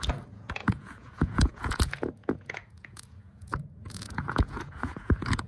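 Handling noise: many irregular sharp clicks and knocks mixed with rustling and scraping.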